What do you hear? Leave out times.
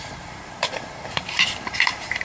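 Scissors cutting a short length of black hose open lengthwise: a string of irregular crisp snips, with the blades scraping along the tube between them.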